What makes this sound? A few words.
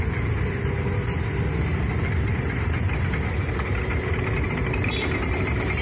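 sugarcane crusher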